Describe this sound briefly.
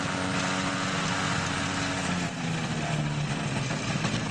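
Small propeller engine of a homemade ultralight airplane running steadily as the plane taxis.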